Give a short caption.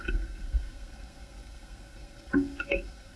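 Close handling noises of fishing tackle.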